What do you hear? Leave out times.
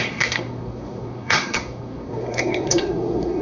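Electric hand mixer beating an egg into creamed butter and sugar in a glass bowl.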